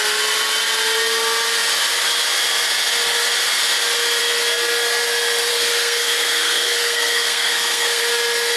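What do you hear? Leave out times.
Dibea F6 cordless stick vacuum switched on.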